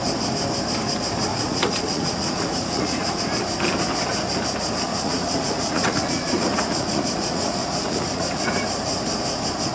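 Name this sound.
engine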